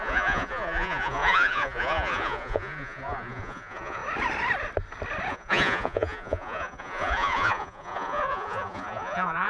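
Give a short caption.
Electric RC rock crawlers (an Axial Wraith and a Losi Twin Hammers) climbing over rocks. The motors and gears whine, rising and falling in pitch with the throttle, and there are scattered knocks and scrapes of tyres and chassis against the rock.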